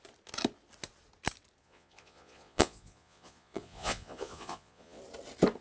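A small blade slitting the tape seals on a cardboard box, with several sharp snaps, then the cardboard flaps scraping and rustling as the box is opened, with one loud scrape near the end.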